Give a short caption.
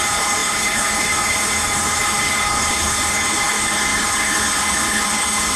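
Small CNC router spindle running at high speed and cutting a white foam block: a steady high-pitched whine made of several held tones over a hiss.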